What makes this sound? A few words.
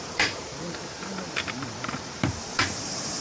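cricket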